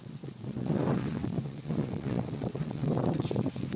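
Wind buffeting the camera's microphone, a gusty low noise that swells and dips.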